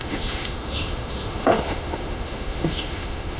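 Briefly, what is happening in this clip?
Chef's knife slicing through soft cheese and knocking down onto a wooden cutting board.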